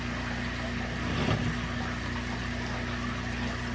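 Steady hum and rush of water as a Python gravel vacuum siphons water and gravel up its clear tube from an aquarium.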